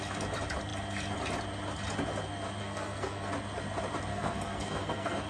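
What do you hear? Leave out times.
Beko front-loading washing machine in its wash phase, the drum motor humming steadily as the wet, sudsy load tumbles, with a constant clatter of small clicks and rattles.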